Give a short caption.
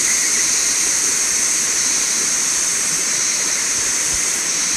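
River water rushing steadily past the bank, with a constant high-pitched drone over it.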